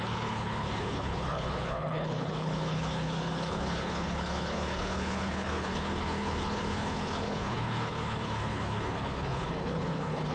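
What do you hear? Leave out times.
Stock car engine heard from inside the roll-caged cockpit, running hard under racing load. Its pitch drops and climbs again several times as the throttle is lifted and reapplied.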